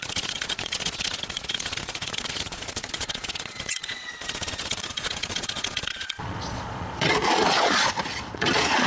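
A garden hoe scraping and chopping through wet gravel concrete mix in a wheelbarrow, a fast, dense run of gritty scrapes. About six seconds in it changes to a few slower, louder scrapes of a shovel working the mix.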